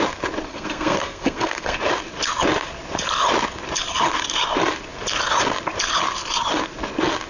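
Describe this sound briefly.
A person eating close to the microphone, crunching and chewing sugar-crusted coloured balls in many rapid, crisp crunches.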